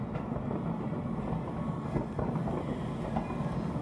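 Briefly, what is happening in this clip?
Fireworks display: aerial shells bursting in a continuous barrage of rapid pops and crackles over a steady low rumble.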